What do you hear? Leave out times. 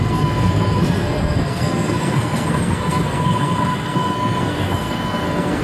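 Two-car MBTA Green Line light-rail train pulling into a station platform.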